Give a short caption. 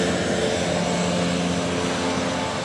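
Many small electric-motor propellers on a truck-mounted test wing, running together as a loud, steady whine with a high hiss.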